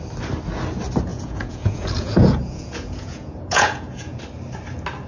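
A cardboard parcel being handled and shifted on a wooden table: scattered light taps and scrapes, with two louder knocks about two and three and a half seconds in.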